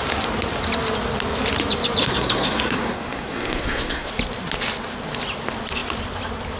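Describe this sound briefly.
A flying insect buzzing steadily, its pitch wavering slightly.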